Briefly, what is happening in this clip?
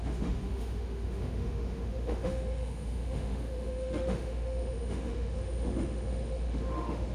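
JR Kyushu 819 series DENCHA electric train running: a steady rumble of wheels on rail.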